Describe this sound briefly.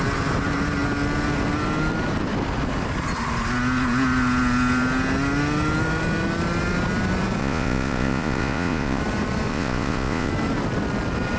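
Racing kart engine heard from on board, revving up and down through corners.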